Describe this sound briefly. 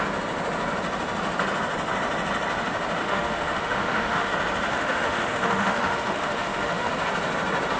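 Steady rushing of a large, fast-flowing mountain river.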